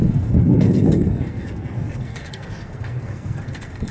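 Low rumble of a moving vehicle and wind on the microphone, loudest in the first second and a half and then easing, with birds chirping faintly in the background.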